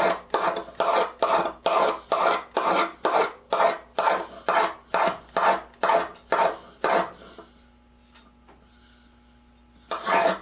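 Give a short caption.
A hand file scraping along a scissor blade to sharpen dull scissors: a few scattered strokes.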